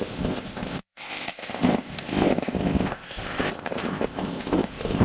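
Wind buffeting a GoPro's microphone: a steady rush of wind noise that cuts out briefly about a second in, then comes back in uneven gusts.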